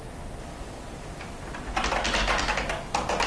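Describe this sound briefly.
Typing on a computer keyboard: rapid runs of keystrokes in several bursts with short pauses between them.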